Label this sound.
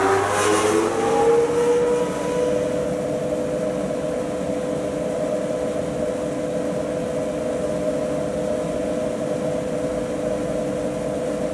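exhaust fan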